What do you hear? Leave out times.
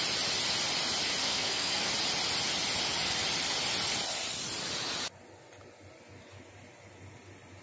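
Wire metal-spray gun atomising aluminium bronze wire onto the undercut shaft of a final drive hydraulic pump as it turns on the lathe.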